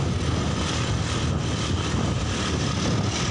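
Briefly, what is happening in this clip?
Light cargo truck's engine and stock exhaust running at a steady road speed, heard from close behind.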